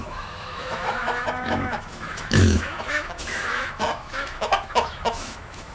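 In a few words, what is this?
chicken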